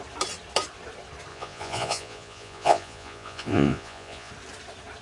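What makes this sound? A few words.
spoon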